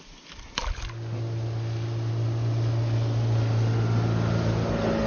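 Small outboard motor on an inflatable dinghy running steadily under way, a constant even hum that starts about half a second in after a short knock.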